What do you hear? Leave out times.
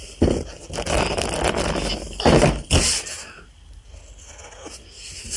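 Pencil drawing on paper: scratchy strokes and paper rubbing, with several sharp knocks on the table.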